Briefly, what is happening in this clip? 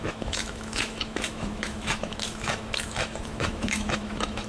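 Close-miked eating: crisp golgappa puris and fried momos being bitten and chewed, with many irregular sharp crunches.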